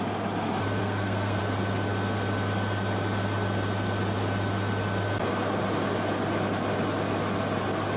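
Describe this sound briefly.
Cockpit noise of a C-130J Super Hercules: the steady drone of its four turboprop engines and propellers, with a low hum that shifts abruptly in pitch and level several times.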